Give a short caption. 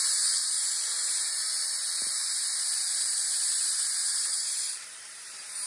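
Pneumatic hand machine (air hammer) with a carbide chisel cutting granite: a steady buzz with air hiss that changes in tone as it works.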